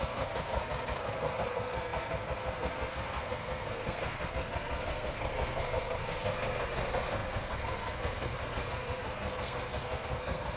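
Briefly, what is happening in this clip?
Two-wheel power tiller's single-cylinder diesel engine running steadily with a rapid, even chugging beat as it pulls a loaded trolley.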